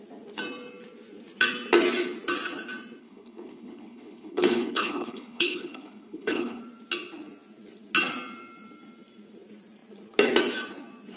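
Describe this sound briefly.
Metal ladle clinking against the side of a metal cooking pot while stirring rice and jaggery: a dozen or so sharp clinks at irregular intervals, each ringing briefly.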